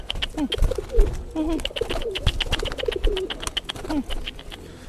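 Domestic pigeons cooing over and over, short rising-and-falling coos, with a burst of rapid wing fluttering around the middle. The cooing is a cock pigeon driving a hen, the courtship chase before she lays.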